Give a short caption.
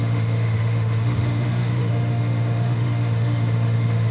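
Apollo Intensa Emozione's V12 engine idling steadily at close range.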